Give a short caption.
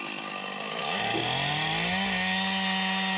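Stihl two-stroke chainsaw cutting through a white pine trunk to fell it, running steadily at high revs.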